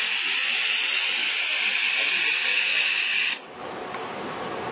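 Steady loud hiss of air through a pneumatic vacuum gripper on a Denso robot arm while it holds a small block. The hiss cuts off abruptly about three and a half seconds in, as the block is released onto the pallet. A much quieter mechanical background follows.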